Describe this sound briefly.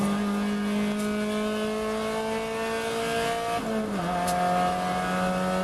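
Mazda Miata race car engine heard from inside the cockpit, pulling hard with its note climbing slowly.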